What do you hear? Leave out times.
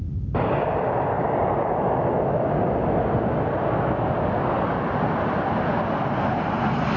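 F-15 Eagle twin-turbofan jet noise on takeoff.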